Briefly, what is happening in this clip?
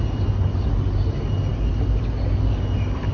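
Insects droning steadily at a high pitch over a constant low rumble.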